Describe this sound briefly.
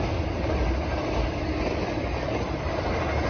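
Double-stack intermodal freight cars passing at speed: a steady, loud noise of steel wheels running on the rails.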